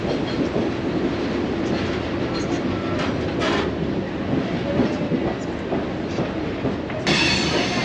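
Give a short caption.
Passenger train running on steel rails, with a steady rumble of the wheels and cars.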